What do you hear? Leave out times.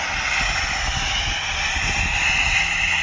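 A truck running while it drags a pulled-down billboard, the billboard's metal frame scraping along the road in a steady rough noise over a low rumble.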